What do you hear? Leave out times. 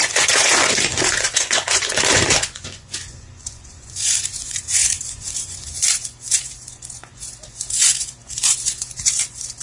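Baseball card pack wrapper being torn open.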